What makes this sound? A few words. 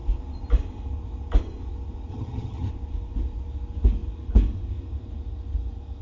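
train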